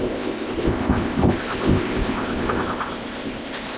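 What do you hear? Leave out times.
Storm wind and heavy rain: a loud, steady rushing noise, with wind buffeting the microphone. A single sharp knock comes late on.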